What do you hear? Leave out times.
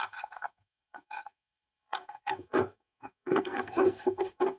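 Fingers fumbling a DC barrel plug into the power jack of a Lepai LP-A68 amplifier: a run of clicks, scrapes and rubs.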